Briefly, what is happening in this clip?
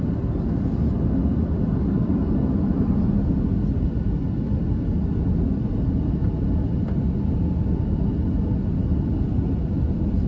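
Boeing 737-700 heard from inside the cabin while taxiing, its CFM56 engines at idle under a steady low rumble.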